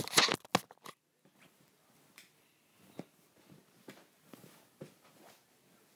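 Rustling and knocking from things being handled right next to the microphone: a loud flurry of clicks and rustles about half a second in, then scattered fainter clicks and bumps.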